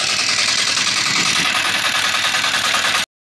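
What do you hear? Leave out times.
Motocultor (two-wheel walking tractor) engine running steadily while pulling a loaded trailer, a fast even chugging.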